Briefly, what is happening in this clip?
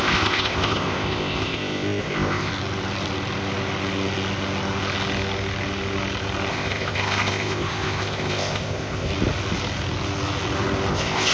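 Light helicopter's main rotor and engine running steadily as it hovers low and sets down on its landing pad.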